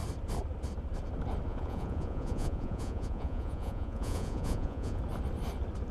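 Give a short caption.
Riding noise on a Honda ADV scooter: a steady low rumble of wind and road on the microphone, with frequent short scratchy rustles over the top.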